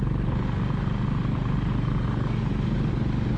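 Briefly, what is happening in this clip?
Motorcycle engine running at a steady, even pitch while riding along, heard from the rider's own bike.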